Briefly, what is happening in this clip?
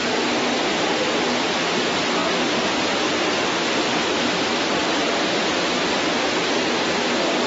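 Waterfall rushing, a loud, steady roar of falling water.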